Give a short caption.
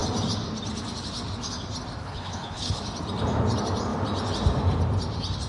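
Small birds chirping steadily over outdoor ambience.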